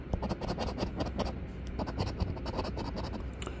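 A coin scraping the coating off a paper scratch-off lottery ticket in quick, repeated strokes.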